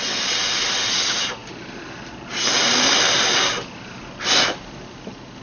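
A person drawing on a vape mod and blowing out the vapour: two long breathy hisses of over a second each, then a short puff.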